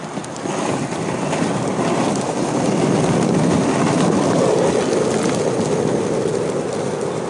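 Wind rushing over a camera microphone with a rolling rumble of motion over pavement, building over the first few seconds and then holding steady.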